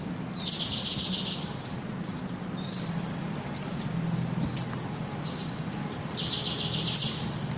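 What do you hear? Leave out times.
Small birds chirping.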